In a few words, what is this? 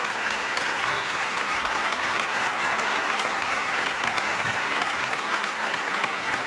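applause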